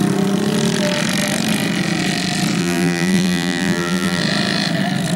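Small motorcycle engines running steadily as the bikes ride slowly across a muddy paddy field, one of them carrying a sack of rice grain.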